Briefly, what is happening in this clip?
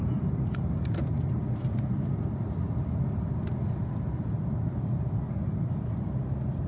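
Steady low rumble of an Airbus A330-200's cabin noise.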